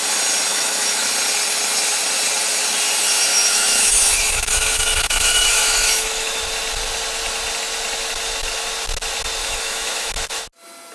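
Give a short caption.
Table saw running: the motor winds up to speed and runs with a steady hum.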